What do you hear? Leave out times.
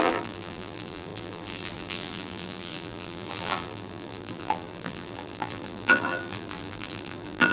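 A few knocks and clinks over a frying pan of heating oil.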